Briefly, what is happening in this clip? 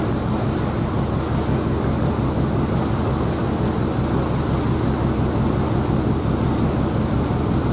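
Ferry engine running with a steady low drone under a rush of wind and water.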